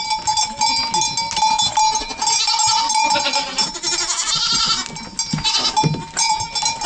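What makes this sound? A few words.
goat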